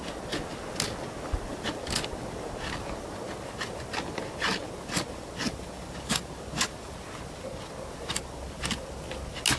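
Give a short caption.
Knife blade shaving curls off a stick of dead branch wood to make fire-starting tinder.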